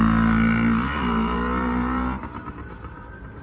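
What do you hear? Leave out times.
Yamaha PW50 mini dirt bike's small two-stroke engine revving up and down as it is ridden on dirt.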